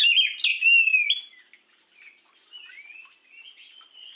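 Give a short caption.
Oriental magpie-robin (kacer) singing.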